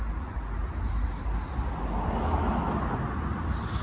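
Outdoor background noise: a steady low rumble with a faint hiss that swells slightly in the middle, with no clear engine note or distinct event.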